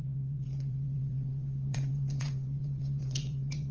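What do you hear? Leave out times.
Raw eggs cracked against a plastic cup and broken open by hand: a series of short sharp taps and shell cracks.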